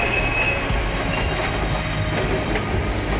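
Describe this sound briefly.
Alishan Forest Railway diesel train passing close by: the red DL-43 locomotive's engine gives a low steady drone as it hauls the passenger cars past, with the wheels rolling on the rails.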